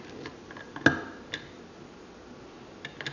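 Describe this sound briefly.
Hard plastic clicks and knocks from the Play-Doh Diggin' Rigs Chip the Cutter toy truck being handled as Play-Doh is pressed into its mould.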